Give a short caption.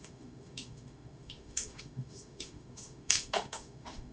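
Flat plastic bubble-remover tool poked down the inside of a glass canning jar packed with zucchini slices, knocking and scraping against the glass and the slices in a run of irregular sharp clicks.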